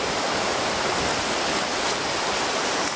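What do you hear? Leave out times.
Whitewater rushing through a shallow, rocky river rapid at low flow, heard from a raft riding it.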